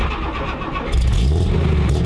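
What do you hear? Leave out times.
A 1955 Mercedes-Benz 300SL Gullwing's fuel-injected straight-six starting up.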